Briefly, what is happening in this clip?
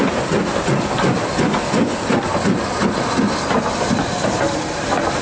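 LNER Thompson B1 class 4-6-0 steam locomotive 1264 getting a train under way, its chimney exhaust beating sharply and evenly.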